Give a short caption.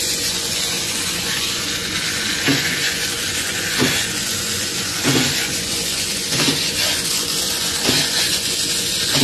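Small electric motor and gears of a battery-powered toy car running with a steady hissing whirr.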